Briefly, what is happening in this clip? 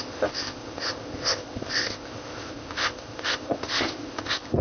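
Pencil scratching on sketchbook paper in short, irregular strokes, faint, as lines are drawn.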